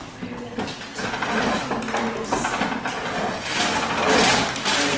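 Classroom room noise: students murmuring quietly, with scattered small clicks and rustles of pencils, papers and objects on desks, and a louder rustle or scrape about four seconds in.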